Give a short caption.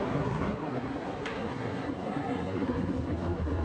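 Edinburgh Trams CAF Urbos 3 trams passing close on street track.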